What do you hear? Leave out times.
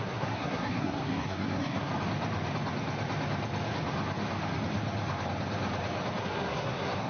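Small single-cylinder diesel engine of a hydraulic hopper concrete mixer running steadily at a constant speed.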